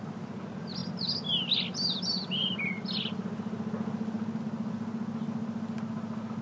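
A songbird sings a quick run of chirps and falling whistled notes lasting about two seconds, starting about half a second in, over a steady low hum.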